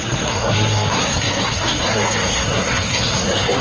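Steady rushing background noise with no speech, like running water.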